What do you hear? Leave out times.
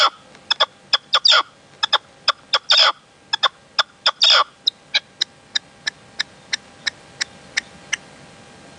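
Red-legged partridge calling.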